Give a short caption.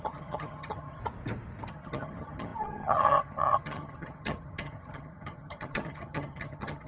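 Backyard hens.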